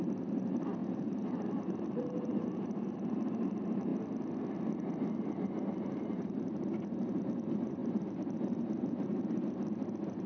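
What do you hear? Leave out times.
Jet engines at takeoff thrust, heard from inside the cabin of an Airbus A320-family airliner during the takeoff roll and liftoff.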